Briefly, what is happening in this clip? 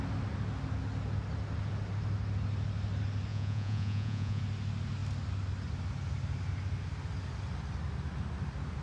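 Diesel locomotive engine running with a steady low drone as the train approaches slowly.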